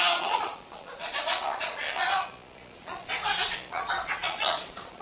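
Moluccan cockatoo chattering in a series of short speech-like bursts, with a brief pause about two and a half seconds in.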